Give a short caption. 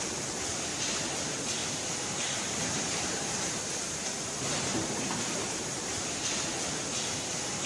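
Large horizontal stator coil winding machine running, its winding former turning and drawing copper wire into coils: a steady rushing noise.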